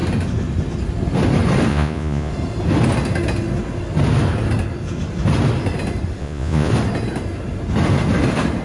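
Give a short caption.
Double-stack intermodal freight train rolling past.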